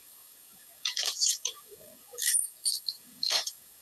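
Sheets of thin joss paper rustling and crackling as they are handled, pleated and creased by hand, in a few short, crisp bursts; the loudest crackle comes about three and a half seconds in.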